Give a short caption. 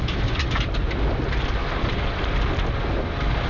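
Rally car driving on a gravel stage, heard from inside the cabin: loud, steady engine and road noise with many sharp ticks of gravel and stones striking the underbody.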